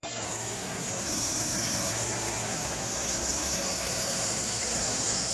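Floodwater rushing along a flooded pavement and street, a steady hiss of running water, with a low hum under it for the first few seconds. It cuts in after a brief moment of silence.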